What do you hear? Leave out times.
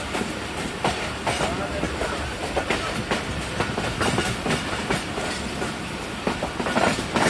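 A train running along the track, heard from on board.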